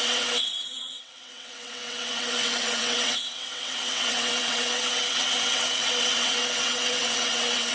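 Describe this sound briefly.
HILDA 400-watt rotary tool running a small HSS drill bit into a brass part: a steady motor whine with the sound of the bit cutting.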